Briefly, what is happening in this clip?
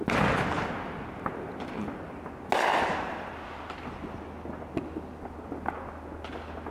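Fireworks going off.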